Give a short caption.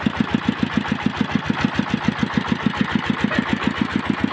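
Single-cylinder horizontal diesel engine of a mobile rice huller running steadily at idle, with an even, regular pulsing beat.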